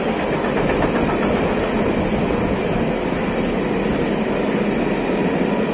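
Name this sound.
train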